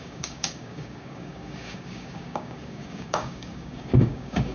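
Sharp clicks and knocks of a clear acrylic comic book slab and its screws being handled by hand, about five in all, with the loudest, a deeper knock, shortly before the end.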